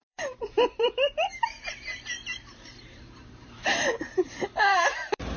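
A person laughing in a quick run of short bursts, about four a second, then laughing again about three and a half seconds in.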